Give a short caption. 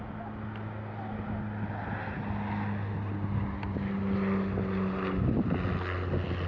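Saab 340B turboprop airliner's propellers and engines droning with a steady low propeller hum during approach and landing.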